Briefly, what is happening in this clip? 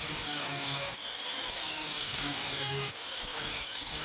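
Angle grinder with an abrasive disc grinding the edge of a leaf-spring steel cleaver blank: a steady loud whine and hiss of disc on steel, wavering in pitch as the load on the disc changes.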